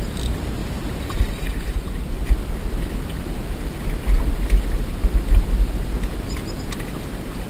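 Low rumbling wind and water noise around a small fishing boat, swelling a couple of times, with a few faint clicks.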